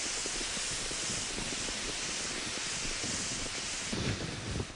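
Plastic ice-fishing shanty sled being towed over snow: a steady hiss with many small crunches from the hull sliding through the snow, stopping near the end.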